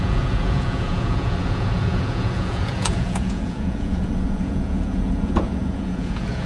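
Car engine and road noise heard from inside a moving car: a steady low rumble, with a few light clicks.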